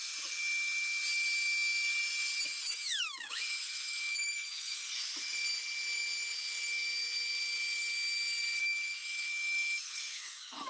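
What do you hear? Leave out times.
Hand-held wood router running with a high whine as its bit mills a barrel groove along a wooden rifle-stock blank.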